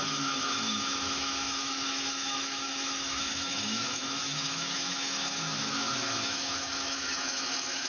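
Tormach PCNC CNC mill cutting with an end mill under high-flow flood coolant: a steady loud hiss of coolant jetting and splashing over the cutter and work, over a steady hum, with machine tones that rise and fall as the cut moves along.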